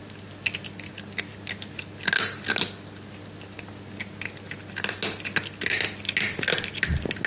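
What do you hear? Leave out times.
Close-miked cat nuzzling and mouthing at a hand: sparse small clicks and mouth sounds.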